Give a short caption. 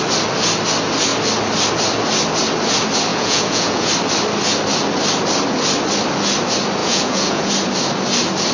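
1932 Burmeister & Wain two-stroke stationary diesel engine running: a loud, steady mechanical clatter with a rapid, even beat.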